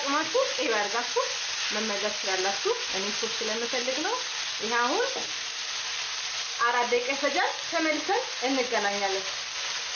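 Lamb, mushrooms and tomatoes sizzling in a non-stick frying pan while a wooden spatula stirs and scrapes them, making short squeaky strokes that rise and fall in pitch throughout.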